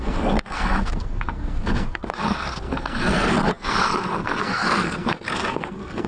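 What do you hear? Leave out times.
Hockey stick blade working a puck back and forth in fast figure-eights: rapid sharp taps of the blade on the puck over a continuous scraping of stick and puck across the surface.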